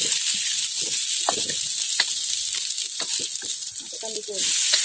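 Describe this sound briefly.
Oil sizzling in a steel wok while a wooden spatula stirs and scrapes, knocking against the pan again and again: rice vermicelli being stir-fried.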